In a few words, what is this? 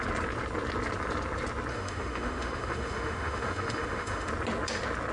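boiling stew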